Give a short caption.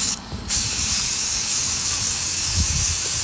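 Aerosol spray paint can hissing in long bursts as paint is sprayed onto water for hydro dipping.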